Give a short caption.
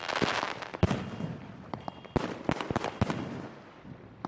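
Fireworks display: aerial shells bursting in quick succession, sharp bangs mixed with stretches of crackling.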